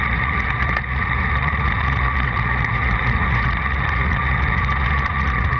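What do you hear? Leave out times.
Wind rushing over the microphone of a bicycle-mounted camera while riding at speed, a loud, steady rumble with no breaks.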